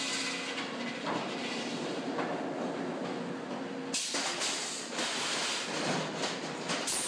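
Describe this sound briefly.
Sawmill head rig running: a circle headsaw hums steadily while the shotgun-fed carriage takes a hardwood log through it.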